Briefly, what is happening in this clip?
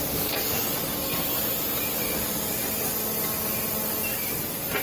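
Sulby perfect binding machine with a 15-clamp carousel running.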